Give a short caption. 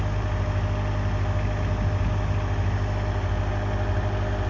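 Engine of an aquatic weed-removal boat running steadily, a low drone with a thin steady whine over it.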